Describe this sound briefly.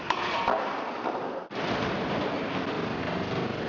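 Skateboard wheels rolling on concrete, with sharp clacks and thuds of the board popping, landing and hitting obstacles. The sound cuts abruptly between takes a few times.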